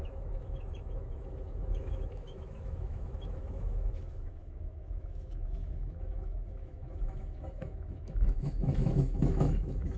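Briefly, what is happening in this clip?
Amtrak Superliner passenger train running along the track, a steady low rumble.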